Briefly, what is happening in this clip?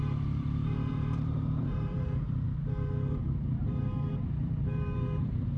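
Motorcycle engine running steadily at low speed.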